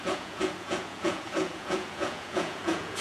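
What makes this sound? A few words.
steam locomotive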